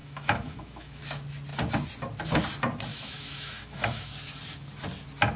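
Cloth rag rubbing over a painted, dark-waxed wooden drawer front, wiping back the excess wax in short, irregular strokes.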